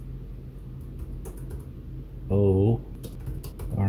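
Typing on a computer keyboard: a quick run of key clicks in the second half as a shell command is entered.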